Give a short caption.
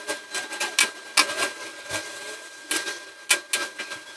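Needle-nose pliers clicking and tapping against small metal jump rings and a chain as the rings are opened and closed, with occasional knocks of tools on a cutting mat.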